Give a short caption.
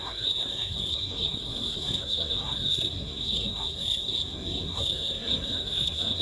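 Night insect chorus of crickets chirring steadily at one high pitch.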